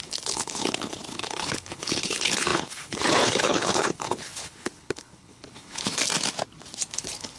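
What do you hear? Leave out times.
A cardboard shipping box being opened by hand: packing tape peeled and cut, and cardboard flaps pulled and rubbed.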